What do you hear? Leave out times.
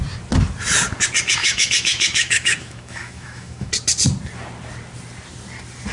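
Scattered knocks on a hardwood floor from a crawling toddler and his toy trucks.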